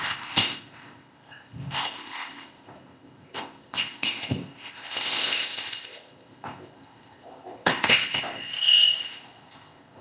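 Small plastic chess pieces clattering on a hard tabletop in several short bursts, with a longer rattling rush as they pour out of their box. A folding plastic chessboard is handled and set down among them.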